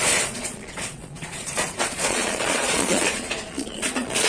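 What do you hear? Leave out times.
Handling sounds of puja offerings being set out on a stone floor: irregular soft rustling and light taps, with a plastic bag crinkling.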